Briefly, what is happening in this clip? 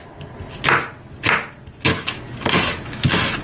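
Chef's knife chopping green onion on a wooden cutting board.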